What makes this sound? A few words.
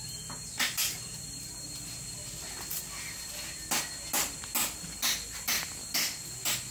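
rooster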